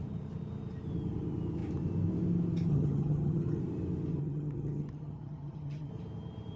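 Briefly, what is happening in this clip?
MAN NG313 articulated city bus's horizontal D2866 six-cylinder turbo diesel idling at a stop, a steady low rumble.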